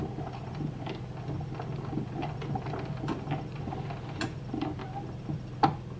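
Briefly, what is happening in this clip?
A Victor Victrola VV-405 being wound by its side crank, with clicking and rubbing from the winding mechanism.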